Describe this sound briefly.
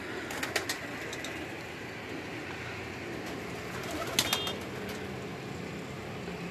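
Domestic pigeons cooing in their loft, a steady low murmur. A few sharp clicks stand out.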